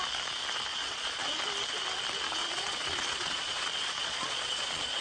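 Light rain falling steadily as an even hiss, with a continuous high-pitched insect drone over it. A faint voice comes through briefly in the background.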